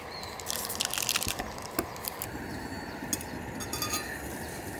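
Light crinkling and rustling with scattered sharp clicks, as things are handled close to the microphone, over a steady outdoor background.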